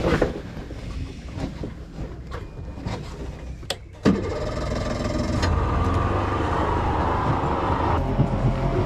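Small two-stroke outboard motor starting about four seconds in, after some knocking and handling sounds, then running steadily and picking up a little a couple of times.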